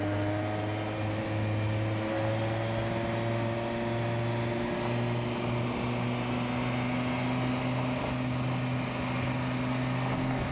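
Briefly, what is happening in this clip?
Car engines at a steady low-speed roll, including the BMW M6's V10 with aftermarket exhaust running alongside. The main engine note holds one pitch and climbs slowly and evenly as the cars gather speed.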